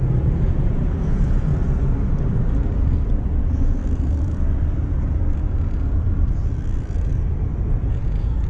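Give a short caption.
Wind rumbling on the microphone and road noise from a bicycle riding along a concrete street.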